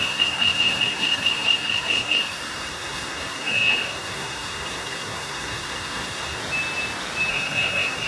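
Scaly-breasted wren (Microcerculus marginatus) singing: high, pure whistled notes in quick strings, one string at the start, a lone note about three and a half seconds in, then another string pitched slightly lower near the end, over steady forest hiss.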